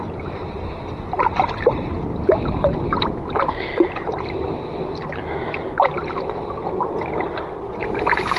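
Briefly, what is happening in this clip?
Hands splashing and sloshing in shallow creek water while handling a metal chain fish stringer, with many small irregular splashes and sharp clicks.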